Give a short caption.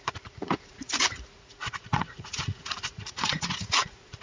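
Hands handling a masking-taped board and a wound copper coil on a tabletop.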